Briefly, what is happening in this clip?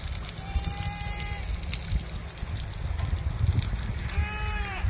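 Four brief high-pitched animal calls, spread apart, over the wet sloshing of a pig rooting in a muddy wallow and a steady low rumble.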